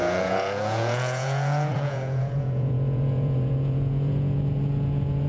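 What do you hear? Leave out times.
Turbocharged 2007 Ford Mustang's 4.0 L V6 accelerating hard down a drag strip.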